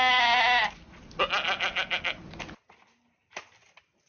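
A goat bleating: one long wavering bleat, then a shorter stuttering bleat of several quick pulses. A couple of faint knocks near the end.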